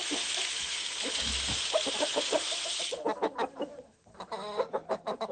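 Chicken feed poured from a scoop into a plastic feeder, a steady hiss that stops about two and a half seconds in. Hens cluck throughout, more plainly once the pouring stops.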